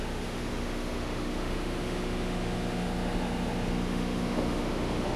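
Motor grader's diesel engine running at a steady, even pitch.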